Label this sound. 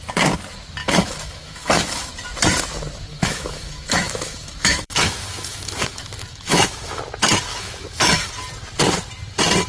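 hoe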